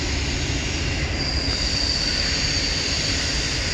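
Double-stack container train cars rolling across an arch bridge overhead: a steady rumble of wheels on rail, with a high, thin wheel squeal that swells louder in the middle.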